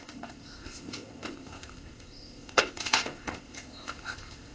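12-gauge shotgun shells, brass heads and plastic hulls, clicking and clacking against each other and a metal tray as they are picked up and stood upright by hand. Irregular sharp clicks, the loudest two close together about three seconds in.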